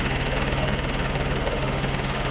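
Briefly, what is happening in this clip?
Airbus AS350-type single-engine helicopter hovering low over snow as it sets down, its rotor and turbine running steadily.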